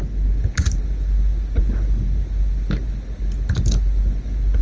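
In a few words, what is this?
computer mouse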